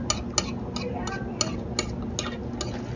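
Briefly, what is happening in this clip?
Metal chopsticks clicking against each other and tapping the plate while picking up noodles.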